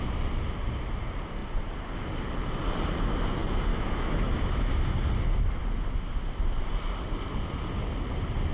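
Ocean surf breaking and washing up the beach, with wind rumbling on the microphone. The wash grows louder around the middle, then eases.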